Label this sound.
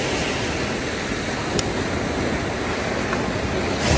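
surf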